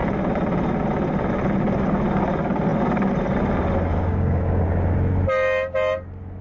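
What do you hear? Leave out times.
Motor vehicle engines running.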